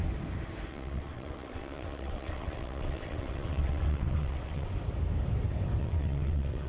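EMD 81 class diesel locomotive hauling a freight train on approach, its engine a low rumble that swells about halfway through.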